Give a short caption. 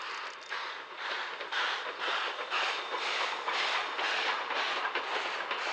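Steam locomotive working hard as it passes.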